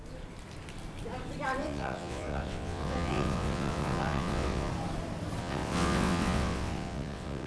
People chatting. Birds tweeting in the background.